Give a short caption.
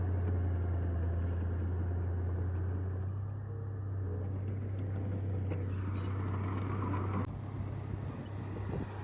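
Small crawler bulldozer's diesel engine running steadily under load as it pushes dirt and rock, with short clanks from the tracks and rocks.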